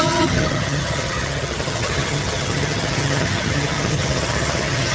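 A two-wheeler engine runs close by with a steady low rumble amid street noise, after a short voiced call right at the start.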